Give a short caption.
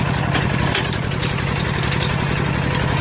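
Kubota RT120 single-cylinder diesel engine on a two-wheel walking tractor, running steadily as the tractor works through paddy mud.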